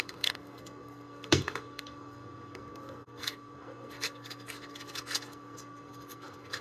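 Screwdriver backing out the small screws of a DC motor's junction box cover: light metallic clicks and scrapes of the driver tip and screws against the sheet-metal cover, with one sharper knock about a second in.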